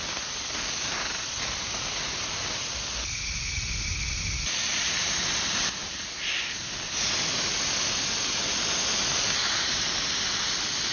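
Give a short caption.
Airbrush spraying paint: a steady hiss of air.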